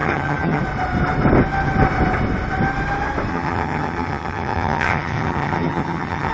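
Tow truck's cable winch whining steadily as it hauls the crashed BMW E30, its pitch creeping slightly upward, then stopping at the end. The wrecked car's damaged wheels and body scrape and knock along the road as it is dragged, with a few louder knocks.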